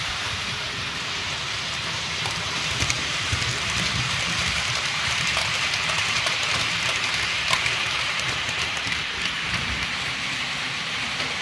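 H0-scale model freight train hauled by a PIKO SU46 model diesel locomotive, rolling along the layout's track with a steady rattling hiss of wheels on rails and small clicks at the rail joints. It grows louder about halfway through as the wagons pass close by.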